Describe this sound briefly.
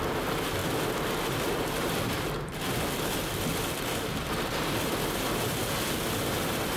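Heavy rain and squall-line wind from a severe thunderstorm beating on a car, heard from inside the cabin as a dense, steady roar.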